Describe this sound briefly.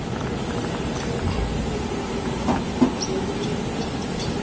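Steady running noise of a powered-up CNC vertical machining centre: a constant hum and hiss with a faint whine that comes and goes, and a few light knocks.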